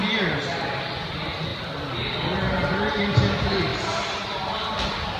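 Indistinct voices of people talking inside a cave, with one sharp thump about three seconds in.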